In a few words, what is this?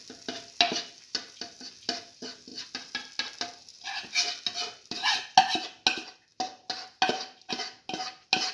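spoon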